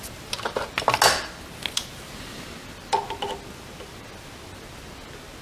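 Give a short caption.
Steel pliers clicking and scraping against the steel crank shaft of a milling machine's knee while working a small key out of its keyway.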